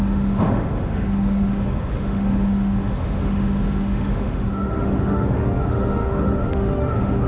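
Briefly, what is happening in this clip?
Steady machinery noise with a constant low hum, as of vehicle engines running in a ship's vehicle deck, with a few short knocks.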